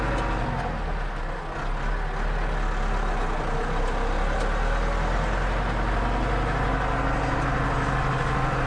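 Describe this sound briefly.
Tractor engine running steadily under way, heard from inside the cab.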